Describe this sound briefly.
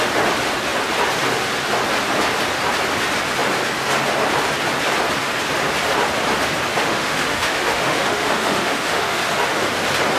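Steady rain falling on a corrugated metal roof: a dense, even hiss of drops.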